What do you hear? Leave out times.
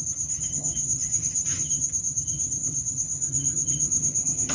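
A cricket chirping.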